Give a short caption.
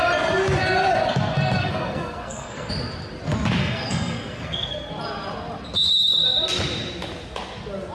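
A basketball being dribbled on a hardwood gym floor, with sneaker squeaks and voices echoing in the hall.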